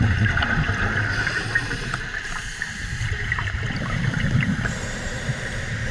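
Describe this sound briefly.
Underwater bursts of scuba air bubbling and rushing from divers' regulators as a lift bag is blown up with air.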